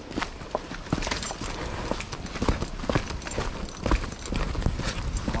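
Footsteps of several people walking on a dry, leaf-littered dirt trail, an irregular run of crunching and scuffing steps.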